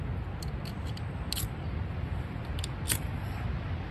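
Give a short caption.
A series of sharp clicks and scrapes as a fire is lit on a waxed cotton-wool fire lighter in a tray of dry pine needles. They come over a steady low rumble of storm wind.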